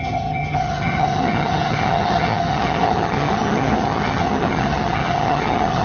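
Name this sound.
railroad crossing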